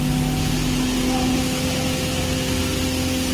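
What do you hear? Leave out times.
Hammer mill (pulverizer) running steadily, grinding maize for cattle feed: a constant hum under a loud even hiss.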